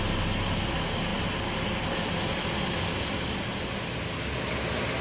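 Steady hiss with a low hum, like a fan or air conditioner running, with no clear events over it.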